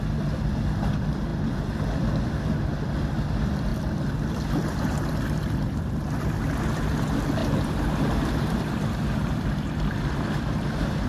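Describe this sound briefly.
Steady low drone of a marine engine, with water washing and wind on the microphone.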